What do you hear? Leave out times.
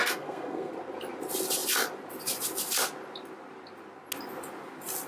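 A chef's knife slicing an onion on a plastic cutting board.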